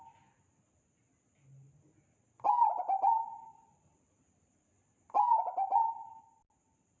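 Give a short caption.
Zebra dove (perkutut) cooing.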